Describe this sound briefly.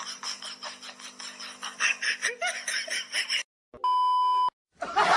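A woman laughing in rapid, repeated pulses.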